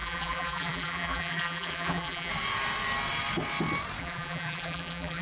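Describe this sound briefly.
Steady loud machine noise with several high whining tones running through it.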